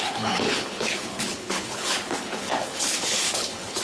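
A run of light, irregular clicks and knocks with short rustles in a quiet room.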